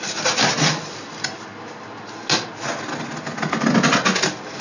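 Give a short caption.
Cardboard shipping box being opened by hand: tape being cut and cardboard flaps scraping and folding open in a few scratchy spells.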